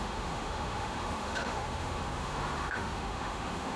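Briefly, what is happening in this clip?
Steady road traffic rumble from a busy street, with short sharp clicks and clinks scattered throughout.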